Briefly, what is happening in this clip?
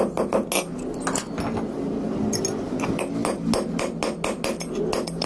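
Hand hammer striking steel on a steel rail-section anvil.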